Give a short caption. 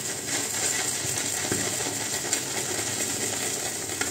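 Omega Roma Colosseo shaving brush swirled and scrubbed on a tub of Goodfellas Solo shaving soap: a faint, scratchy hiss of bristles loading soap and building lather.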